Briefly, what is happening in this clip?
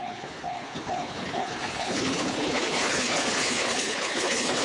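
Freight train passing at speed, its wheels clacking over the rail joints.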